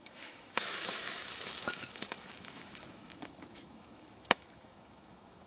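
A sudden burst of sizzling hiss about half a second in, dying away over a couple of seconds with crackles: hot bacon fat sizzling. A single sharp snap follows a little later.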